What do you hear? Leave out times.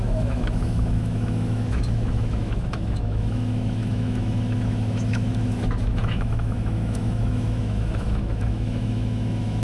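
Case excavator's diesel engine running steadily while the operator digs with the bucket, heard from inside the cab. The low engine note breaks briefly a few times.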